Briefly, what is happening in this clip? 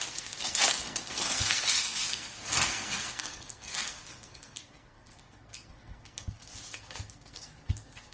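Foil wrappers of Bowman baseball card packs being torn open and crinkled by hand.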